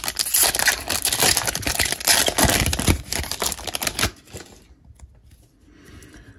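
Foil wrapper of a trading card pack being torn open and crinkled, a dense crackle that stops about four seconds in.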